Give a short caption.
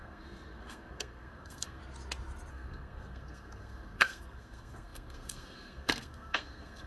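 Small sharp plastic clicks and light taps from disposable plastic syringes being handled and taken apart.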